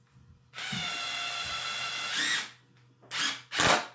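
Cordless impact driver's motor running for about two seconds, its pitch rising near the end, followed by two short bursts on the trigger.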